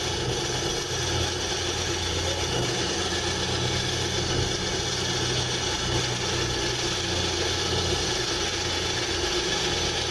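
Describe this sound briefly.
Small metal lathe running, its high-speed steel tool in a diamond tool holder cutting the edge off a spinning cylinder cover: a steady scraping hiss over the motor's hum.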